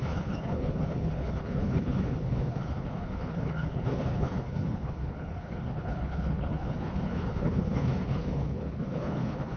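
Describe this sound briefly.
SMRT C751B electric train heard from inside the carriage.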